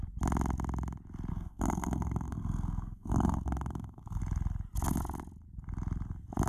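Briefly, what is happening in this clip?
Domestic cat purring close to the microphone: a noisy, continuous purr that swells and dips in even pulses with each breath in and out.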